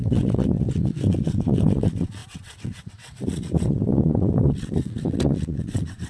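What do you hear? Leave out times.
Raw green mango rubbed back and forth on a flat metal hand grater: repeated scraping strokes.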